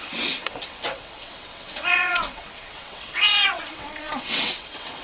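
Bengal kitten meowing twice, two short calls about a second and a half apart, each rising and falling in pitch.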